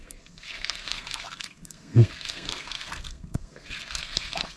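Water sloshing softly against the hull of a wooden outrigger boat, in uneven patches. There is a short voice sound about two seconds in and a single sharp click about a second and a half later.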